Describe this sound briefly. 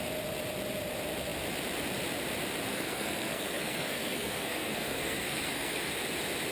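de Havilland Tiger Moth biplane in aerobatic flight, heard from a wing-mounted camera.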